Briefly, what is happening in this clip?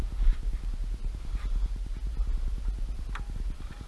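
A New Holland T6.155 tractor's bonnet being closed: a few light clicks.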